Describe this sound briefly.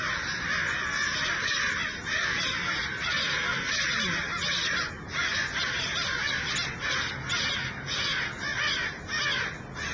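A large flock of crows cawing without pause, many calls overlapping into a continuous din.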